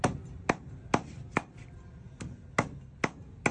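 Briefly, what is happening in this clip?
A cleaver chopping a skinned snake into pieces on a wooden chopping block.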